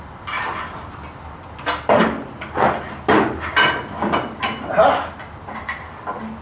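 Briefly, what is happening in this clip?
Steel mounting-frame parts clanking and clinking as they are lifted and fitted against a Farmall Cub tractor.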